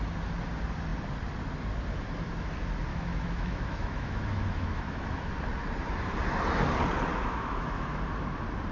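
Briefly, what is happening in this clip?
Road traffic as heard from a bicycle: cars and larger vehicles running past over a steady road rumble.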